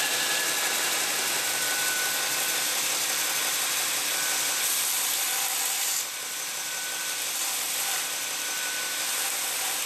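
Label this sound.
belt grinder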